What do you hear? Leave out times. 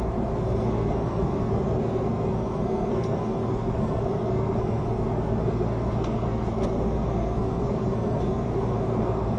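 Steady cabin noise inside an Airbus A330-300 climbing through cloud: the Rolls-Royce Trent 700 engines and the rush of air past the fuselage, with a constant mid-pitched hum under it.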